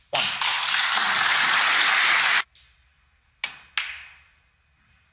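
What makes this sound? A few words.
snooker balls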